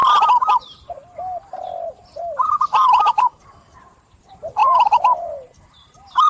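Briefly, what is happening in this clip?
Several zebra doves (perkutut) cooing.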